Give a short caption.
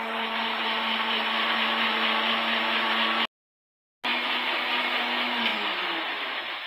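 Electric blender grinding a mint, green chilli and garlic chutney: a steady motor hum with the rush of the chopped mix.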